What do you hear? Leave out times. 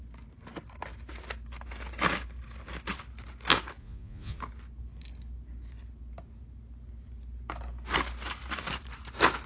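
Clear plastic packaging crinkling and tearing in bursts as it is pulled open by hand, with small metallic clicks of beaded shower curtain hooks being handled and set down.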